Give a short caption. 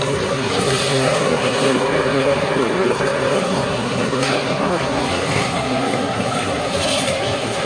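Long-distance passenger train coaches rolling past a platform, with a steady rumble and hum.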